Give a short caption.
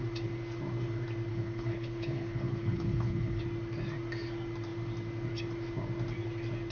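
Steady electrical hum from the recording setup, a low drone with a higher steady tone over it, and scattered light clicks of a computer mouse.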